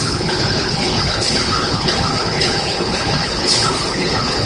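CC203 diesel-electric locomotive standing with its engine running: a steady low rumble with a faint constant tone, and a short high rushing sound about every second and a quarter.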